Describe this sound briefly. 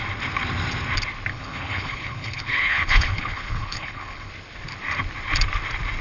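Mountain bike riding fast down a dirt and gravel trail: wind rushing over the camera microphone and tyres rolling on loose dirt.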